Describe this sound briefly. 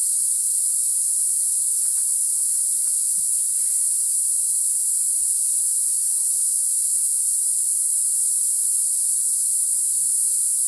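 Steady high-pitched drone of a dense jungle insect chorus, with a few faint bird chirps over it.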